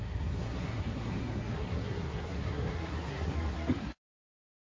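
Car driving through floodwater, heard from inside the cabin: a steady engine and road noise with water washing around the car. It cuts off suddenly about four seconds in, and after a short gap rain on a surface begins.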